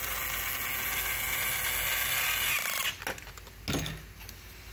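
Kid Nitro battery-powered toy power drill whirring steadily as it drives a red plastic screw into the plastic car chassis. It ends in a short loud rattle about three seconds in, followed by a couple of sharp clicks.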